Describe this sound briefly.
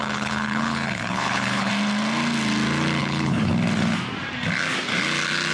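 Mega truck's big engine revving hard and backing off again and again as it climbs and drops over dirt mounds on an obstacle course.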